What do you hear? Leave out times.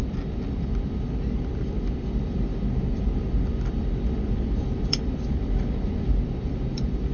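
Cabin noise of an Airbus A321neo taxiing, heard from a window seat over the wing: a steady low rumble from its CFM LEAP-1A engines at taxi power.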